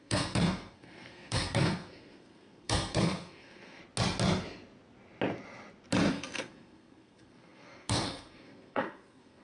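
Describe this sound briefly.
Hammer striking a steel carpet stair tool to tuck the berber carpet edge down at the tile edge.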